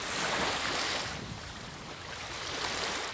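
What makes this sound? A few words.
waves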